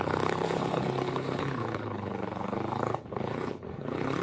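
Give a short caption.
Supercharged LS V8 in a Mini held at high revs during a burnout, the tyres spinning in smoke.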